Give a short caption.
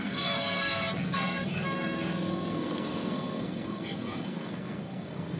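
A stream of motorcycles running past in a parade.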